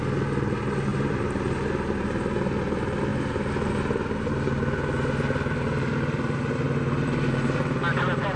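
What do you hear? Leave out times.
Police helicopter flying overhead, its rotor beating and engine droning steadily.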